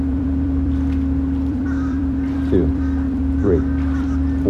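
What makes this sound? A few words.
bird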